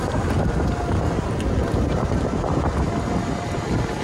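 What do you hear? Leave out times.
Wind buffeting the microphone from a ride in a moving open golf cart, with the cart's low running noise underneath; a steady, rough rush that rises and falls in loudness.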